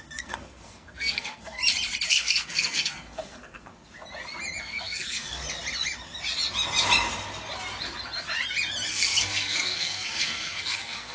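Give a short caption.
Asian palm civets in a wire cage giving repeated high-pitched, wavering squealing calls, with a few sharp knocks.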